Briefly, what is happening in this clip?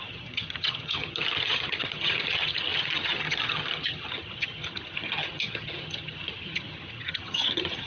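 A person biting into and chewing a crunchy snack: irregular crisp crunches, many in quick succession.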